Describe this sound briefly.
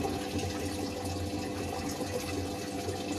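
Water running steadily into the tub of a Polytron single-tub automatic washing machine through its inlet, with a steady hum under it. The tub is filling and holding its water: the repaired drain valve is no longer leaking.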